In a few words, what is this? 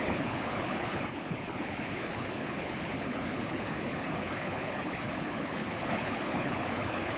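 ocean waves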